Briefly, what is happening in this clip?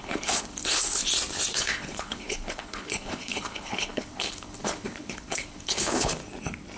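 Close-miked chewing of flat noodles.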